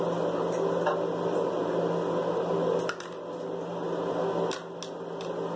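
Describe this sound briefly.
Water poured from a cup and splashing over a dog in a bathtub, with a few louder splashes, over a steady hum.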